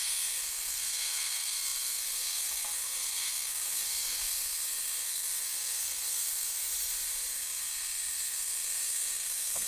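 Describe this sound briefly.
High-speed dental air-turbine handpiece with a chamfer bur, running with its water spray while cutting a crown preparation. It gives a steady high hiss, with a faint high whine that dips and rises in pitch now and then.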